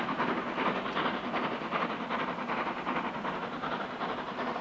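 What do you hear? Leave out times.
Harz narrow-gauge steam locomotive hauling a train of coaches.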